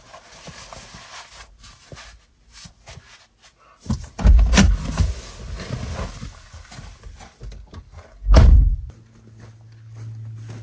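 Subaru Outback driver's door unlatched with a sharp click, shuffling as someone climbs out of the seat, then the door shut with a heavy thud near the end.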